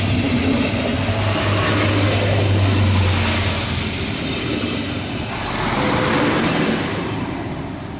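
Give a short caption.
DB Class 648 (Alstom Coradia LINT 41) two-car diesel multiple unit passing close by: a steady low diesel engine hum under the rumble of wheels on the rails.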